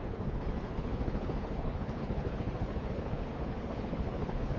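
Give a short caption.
Many ceiling fans running at once: a steady rush of moving air with low buffeting from the fans' downdraft on the microphone.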